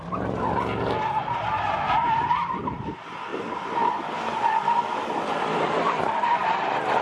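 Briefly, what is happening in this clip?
Car tires squealing continuously as a car slides sideways in a drift.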